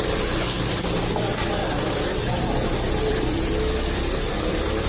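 Steady background noise with a low rumble and a high hiss, with faint wavering sounds underneath and a single short click about one and a half seconds in.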